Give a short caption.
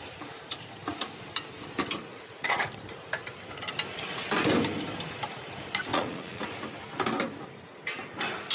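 Irregular clicks and knocks of door-lock hardware being handled and fitted during installation.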